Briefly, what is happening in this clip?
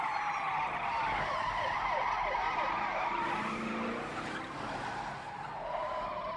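Police car sirens wailing, their pitch sweeping down and back up, over squealing tyres and running car engines.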